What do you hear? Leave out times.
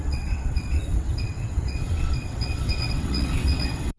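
Outdoor garden ambience.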